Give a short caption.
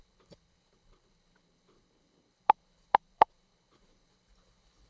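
The Arturia Drumbrute Impact's metronome click, sampled and pitched down two octaves, played as single short blips.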